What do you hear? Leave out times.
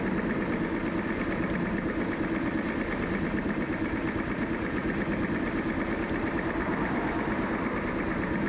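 Motorcycle engine running with wind rumble on the microphone.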